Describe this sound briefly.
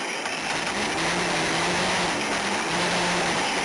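Dense rush of wind and propeller noise on a model airplane's onboard microphone as it flies low over grass.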